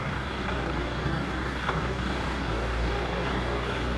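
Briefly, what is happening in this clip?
Diesel engines of a Hyundai 170W-7A wheeled excavator and a Mercedes-Benz tipper truck running steadily while the excavator loads soil into the truck.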